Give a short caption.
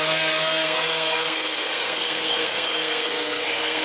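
Electric angle grinder with a wire cup brush running steadily against a rusty iron boat hook, scouring the rust off. The motor's whine shifts slightly in pitch a few times as the brush works the metal.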